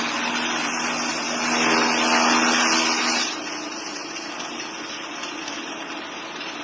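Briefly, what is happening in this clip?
Small electric 220 V grass chopper (chaff cutter) running steadily while green palm fronds are fed into its blades.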